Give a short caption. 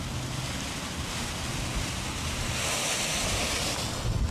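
Wind buffeting the microphone as a steady low rumble and hiss.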